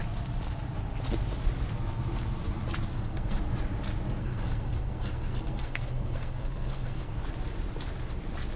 “Outdoor market on Saturday afternoon with light rain at the time of covid19”: Soundwalk
Chapter CLX of Ascolto il tuo cuore, città. I listen to your heart, city.
Saturday, March 6th, 2021. Walking in the outdoor market at Piazza Madama Cristina, district of San Salvario, four months of new restrictive disposition due to the epidemic of COVID19.
Start at 3:47 p.m. end at 4:05 p.m. duration of recording 17'39”
The entire path is associated with a synchronized GPS track recorded in the (kml, gpx, kmz) files downloadable here: